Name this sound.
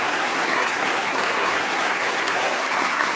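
applause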